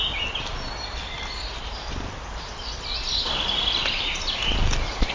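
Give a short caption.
Small songbirds chirping in repeated quick clusters of short high calls, with a few dull low thumps in between.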